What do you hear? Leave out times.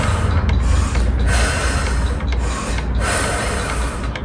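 A woman's hard exertion breathing through a set of overhead dumbbell presses.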